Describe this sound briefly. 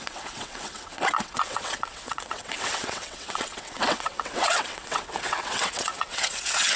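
Hand-handling of fire materials: split kindling sticks knocking and clicking as they are set down, with crinkling and rustling of dry tinder worked in the hands.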